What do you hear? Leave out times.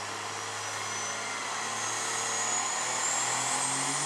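Dodge Ram's Cummins inline-six turbodiesel pulling a weight-transfer sled at full load.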